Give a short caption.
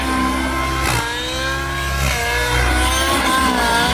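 Nitro glow engine and rotors of a Goblin Raw 700 Nitro RC helicopter in flight, a continuous whine whose pitch keeps rising and falling as the throttle and blade load change through manoeuvres.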